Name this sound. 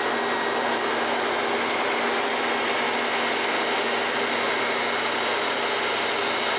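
dust collector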